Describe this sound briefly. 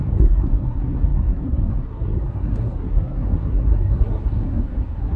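Steady road and engine rumble of a moving car, heard from inside the cabin.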